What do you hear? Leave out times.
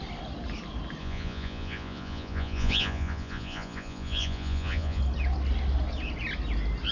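Wild birds at a feeder calling with many short chirps and rising whistles, scattered and irregular. A few sharp knocks come through.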